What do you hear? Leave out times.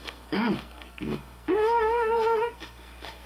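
A woman's closed-mouth 'mmm' sounds of relish while chewing food.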